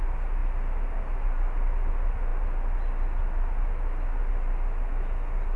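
Steady rumbling outdoor noise as a train approaches from far down the track, with no distinct horn or clatter yet.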